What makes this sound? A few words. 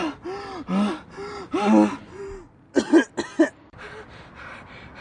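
human breathing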